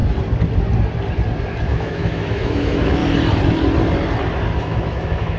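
Boat engine running at the harbour, a steady low drone, with a higher hum swelling about three seconds in.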